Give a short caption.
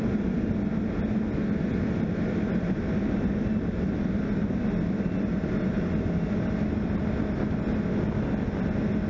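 Honda CBR600RR inline-four engine running at a steady cruise, with wind noise on the microphone.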